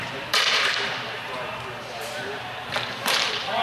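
Steel longswords clashing: one sharp crack about half a second in that rings briefly, then two more strikes close together about three seconds in.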